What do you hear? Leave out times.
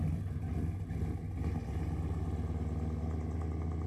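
1985 GMC K3500 pickup with a 502 big-block V8 driving by.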